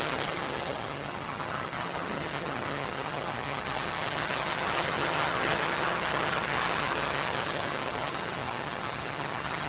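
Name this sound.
ocean waves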